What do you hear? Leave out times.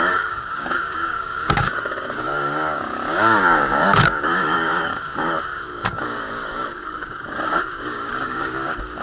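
Off-road dirt bike engine revving up and falling back again and again as it is ridden hard over rough ground, with several sharp knocks from the bike hitting bumps.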